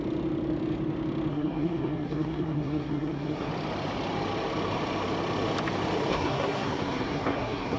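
Semi truck's diesel engine idling with a steady hum, while a snow brush sweeps snow off the front of the truck, the brushing strongest in the middle seconds.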